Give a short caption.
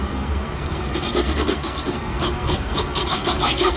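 Fingertips rubbing and pressing coloured sand into the sticky backing of a sand-art sheet.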